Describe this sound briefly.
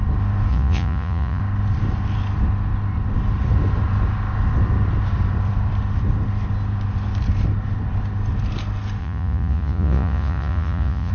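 Excavator engine running steadily while digging in clay, with a few short knocks and scrapes from the bucket.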